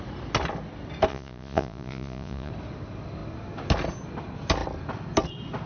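Butcher's cleaver chopping beef on a wooden chopping block: about eight sharp chops, three in quick succession, a pause of about two seconds, then the rest at uneven intervals.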